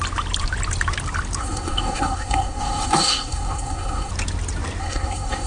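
Water trickling and dripping from a horse's soaked muzzle back into a water trough, with small splashes as she works her mouth at the surface. A single sharp click about two and a half seconds in.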